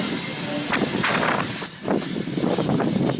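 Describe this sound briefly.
Heritage railway passenger carriage running along the track, heard from on board.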